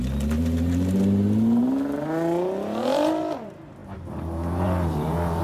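Nissan GT-R engine accelerating past, its revs climbing for about three and a half seconds and then dropping sharply. After a short dip, a Mazda RX-7's rotary engine takes over, revs wavering and then holding steady as the car pulls away.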